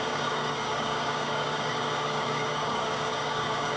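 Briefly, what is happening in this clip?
Metal lathe running steadily while its tool takes a slow-feed continuous 20-thousandths finishing cut along the outside of a gray cast iron piston. A constant hum with several held tones, unchanging throughout.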